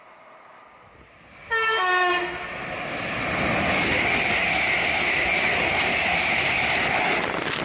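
Class 350 Desiro electric multiple unit sounding a short horn blast as it runs through at speed, the horn's pitch falling as it goes past. Then the loud rush and rumble of the train passing close by, which cuts off abruptly near the end.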